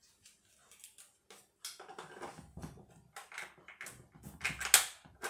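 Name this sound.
electric screwdriver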